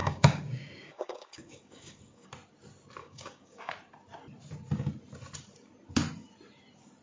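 Screwdriver backing small screws out of the plastic case of an Xbox 360 power supply brick: scattered clicks and taps of the tool and of the case being handled, with a sharper knock about five and a half seconds in.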